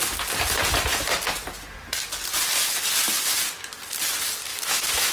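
Tissue paper and plastic wrapping rustling and crinkling as a wrapped handbag is pulled out of a paper shopping bag. It is busiest in the first two seconds, with a few light knocks, then turns to sparser crackles.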